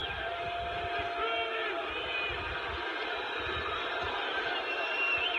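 Large ballpark crowd cheering steadily, a dense wash of many voices.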